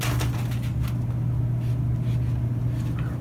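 Kitten's claws scratching and scuffing briefly, once, about a third of half a second in, with a few faint ticks of paws later, over a steady low room hum.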